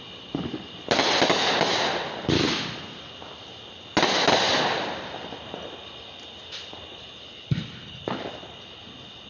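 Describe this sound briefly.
Aerial fireworks bursting close overhead.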